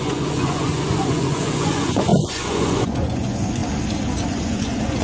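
Fish sizzling and hissing on a hot charcoal grill grate, over a steady low hum, with a brief loud knock a little over one and a half seconds in.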